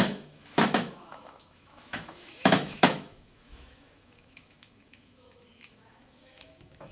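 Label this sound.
electric screwdriver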